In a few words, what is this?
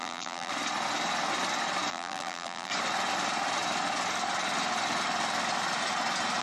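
tractor engine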